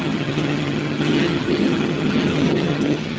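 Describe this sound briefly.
Freight train of covered hopper cars rolling past.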